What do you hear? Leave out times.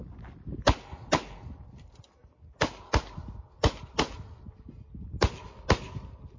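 Pistol fired in a competition stage.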